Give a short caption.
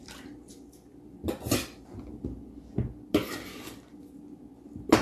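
Kitchen clatter from food preparation at the counter: a handful of separate sharp knocks and clinks of utensils and dishes.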